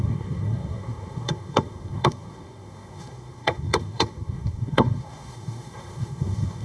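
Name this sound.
hammer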